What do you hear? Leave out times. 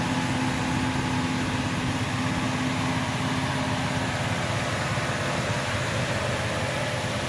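1964 Chevy C10 pickup's engine idling steadily.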